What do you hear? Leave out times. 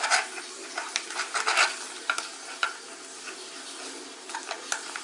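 Plastic spatula stirring and scraping foamy slime (glue, foaming soap and activator) around an enamel bowl, with irregular scrapes and clicks of the spatula against the bowl as the mix thickens into slime.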